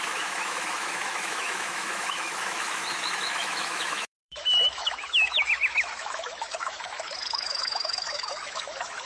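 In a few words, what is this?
stream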